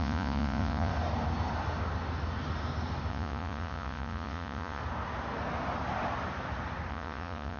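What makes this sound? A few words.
diesel locomotive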